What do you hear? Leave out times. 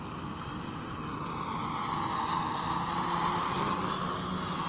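LotusRC T380 quadcopter's motors and propellers buzzing in flight. The sound fades as the quad climbs away.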